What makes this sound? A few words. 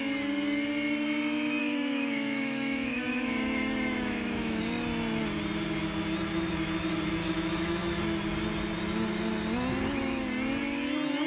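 quadcopter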